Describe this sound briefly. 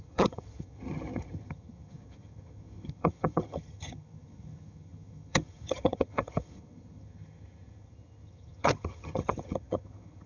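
Screwdriver tip clicking and scraping against the shift-linkage clip of a Mercury 15 hp outboard's lower unit as it is pried up. Sharp clicks come at irregular intervals, about a dozen in all.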